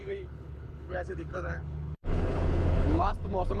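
Goods truck's diesel engine running on the move, a steady low drone in the cab, with short bits of talk over it. A little over two seconds in, the sound cuts out for a moment and comes back as louder engine and road noise.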